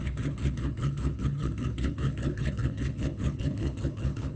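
Dodge Charger's cammed 392 Hemi V8 idling with an even, pulsing lope from the exhaust.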